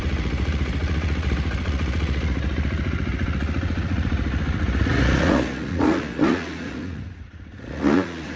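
2018 KTM 350 XC-F dirt bike's single-cylinder four-stroke engine idling steadily, then blipped about four times in the last few seconds, each rev rising and dropping back quickly. It is the first test run after a cracked fuel-pump filter that made it sputter and bog was replaced, and it revs cleanly.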